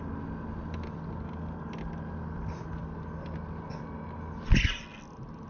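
Electric trolling motor running with a steady hum and a faint whine. About three-quarters of the way in comes a single loud, brief knock.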